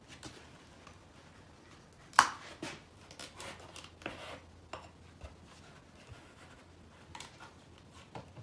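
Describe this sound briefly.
Pliers scraping and clicking against an ATV wheel rim as the cut tire bead is pulled away from it: a series of short, sharp scrapes and clicks at irregular intervals.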